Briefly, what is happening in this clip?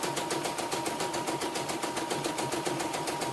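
CNY E960 computerised embroidery machine stitching at a steady, fast needle rate, a continuous even mechanical running sound.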